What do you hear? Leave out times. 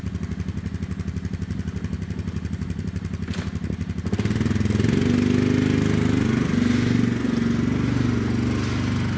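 ATV engine starting and running at a steady idle.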